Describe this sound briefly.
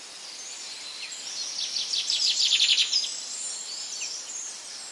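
Small birds chirping and trilling over a steady background hiss.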